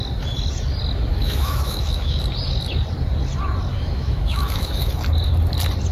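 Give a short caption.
Crickets chirring steadily in the grass, faint and high-pitched, with scattered light rustles and crackles as a small dog sniffs through grass and dry leaves, over a low steady rumble.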